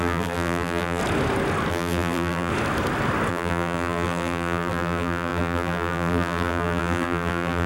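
Steady drone of a glass-roofed canal tour boat under way: its engine running with the rush of water along the hull, even and unbroken.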